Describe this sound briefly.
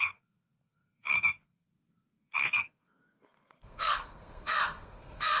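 Frog croaking.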